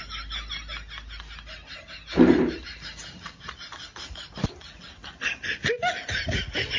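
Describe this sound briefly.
Laughter, quick chuckling pulses.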